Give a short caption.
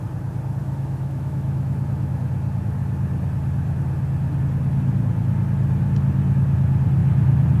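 BNSF GE ES44C4 diesel locomotives approaching.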